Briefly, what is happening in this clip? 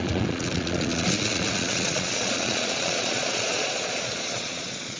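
Diesel dump truck running.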